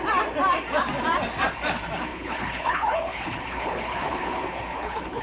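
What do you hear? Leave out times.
Indistinct voices talking, with no clear words, over a steady room background.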